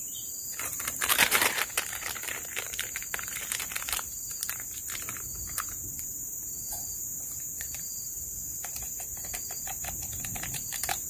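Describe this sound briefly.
Tropical forest insect chorus.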